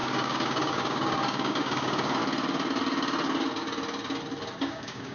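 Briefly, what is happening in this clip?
Electric-motor-driven drum wood chipper running steadily.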